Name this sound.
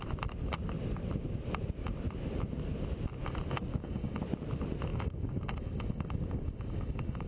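bicycle riding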